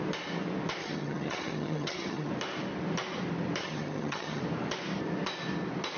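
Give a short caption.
Hammer blows on a red-hot 1095 steel knife blank clamped upright in a vise, upsetting the metal at the notch to form an integral guard.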